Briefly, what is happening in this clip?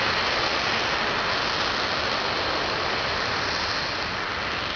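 RS-25 liquid-hydrogen/liquid-oxygen rocket engine firing on a test stand, heard from a distance as a steady rushing noise that swells and eases slowly.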